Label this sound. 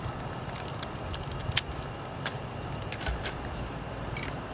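instant noodles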